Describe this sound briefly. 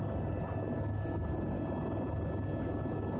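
Helicopter turbine engine and rotor heard from inside the cabin while the helicopter is on the ground: a loud, steady rumble with a high turbine whine.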